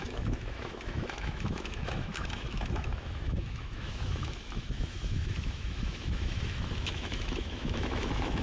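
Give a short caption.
Wind buffeting the microphone over the rumble and rattle of a mountain bike being ridden on a dirt trail, with scattered clicks and knocks from the bike.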